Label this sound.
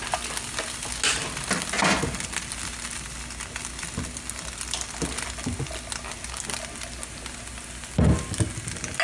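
frying pan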